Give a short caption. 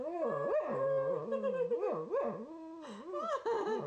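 A dog howling along in a long, wavering, tuneful "singing" howl, held almost without a break.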